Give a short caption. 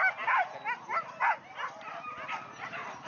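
A group of leashed boar-hunting dogs yelping and whining excitedly, many short high yelps overlapping one another without a break.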